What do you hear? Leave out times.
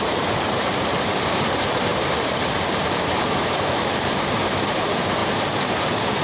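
Heavy rain falling steadily on wet pavement, an even hiss of drops.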